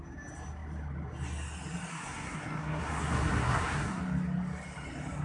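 Motor vehicle engine noise in the background: a steady low rumble, with an engine swelling louder about halfway through and fading again.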